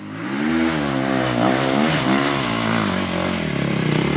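350 cc four-stroke enduro motorcycle climbing a steep muddy slope under load, its engine note rising and falling repeatedly as the rider works the throttle.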